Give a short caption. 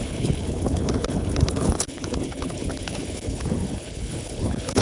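Mountain bike riding over a rough, muddy dirt trail: a steady rumble of tyres and wind on the microphone, with scattered knocks and rattles as the bike hits bumps.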